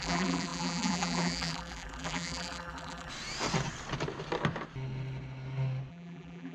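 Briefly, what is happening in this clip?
Traxxas TRX-4M RC crawler driving along while towing a small trailer: the small electric motor and gears give a steady high whine, with occasional sharp knocks and rattles.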